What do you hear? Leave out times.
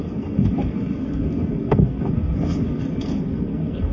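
Steady low hum of a boat motor, with scattered knocks and light clinks as a blue catfish and the tackle are hauled over the side of the boat.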